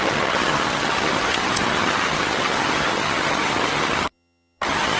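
Steady hiss of rain on a tin roof, with two faint clicks about one and a half seconds in. The sound cuts out completely for about half a second a little past four seconds in.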